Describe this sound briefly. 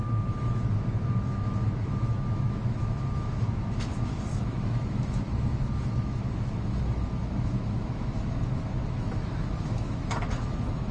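Steady low drone inside a parked airliner's cabin.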